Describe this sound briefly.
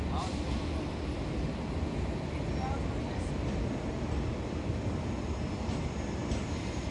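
A passenger train of LHB coaches rolling in along the platform: a steady rumble of wheels on rail, with a few sharp clicks.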